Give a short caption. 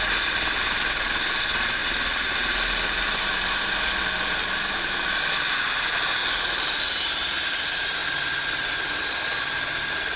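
Helicopter turbine and rotor running, heard on board as a steady mechanical rush with a high, even whine.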